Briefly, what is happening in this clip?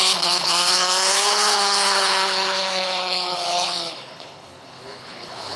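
Race car engines revving hard as cars pass one after another through a dirt-track corner, the pitch climbing under acceleration and dropping as drivers lift or shift.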